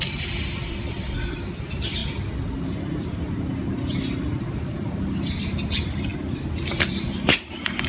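Compressed air hissing steadily through a tyre-inflator chuck into a galvanized-pipe pressure chamber as it is filled. Near the end, a sharp click as the chuck is pulled off the chamber's valve.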